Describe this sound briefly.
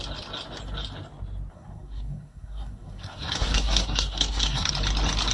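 Chairlift haul rope and running gear rattling as the chair rides the line.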